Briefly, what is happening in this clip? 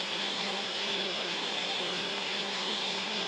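Jobsite table saw running and ripping 2x4s lengthwise in half. The motor's high whine wavers slightly in pitch as the wood is fed through, over a steady low hum.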